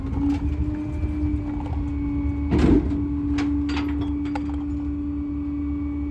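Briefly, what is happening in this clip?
Rear-loader garbage truck running a packer-blade compaction cycle.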